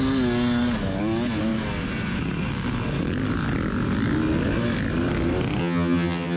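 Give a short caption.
Dirt bike engine racing round a motocross track, its pitch climbing and dropping again and again with the throttle and gear changes.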